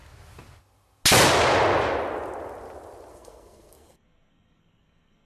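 A single sudden loud bang about a second in, ringing on and fading away over about three seconds.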